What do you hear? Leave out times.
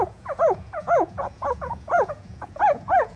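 Twelve-day-old Keeshond puppies squealing and whimpering.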